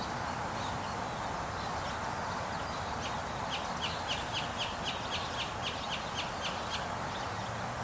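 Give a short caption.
Scattered short, high bird calls over a steady low hum and rumble.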